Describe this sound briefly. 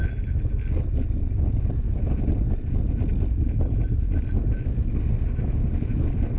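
Mountain bike riding over dirt singletrack: wind rumbling on the microphone, with tyre noise and many small rattles and clicks from the bike.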